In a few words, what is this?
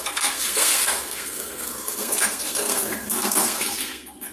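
water tap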